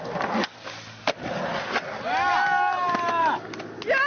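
Skateboard wheels rolling, with two sharp board clacks in the first second and a half. A person's long held shout follows.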